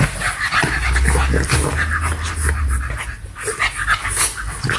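English bulldog puppies play-fighting: panting and snuffling breaths with scuffling on artificial turf, in many short irregular bits, and a louder sound right at the end.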